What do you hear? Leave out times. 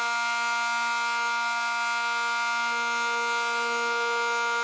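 ACA Cyclone 125 warning siren sounding.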